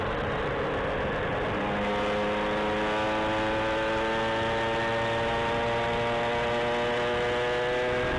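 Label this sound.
vehicle engine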